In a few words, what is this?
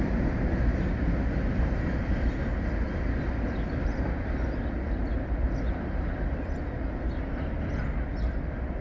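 freight train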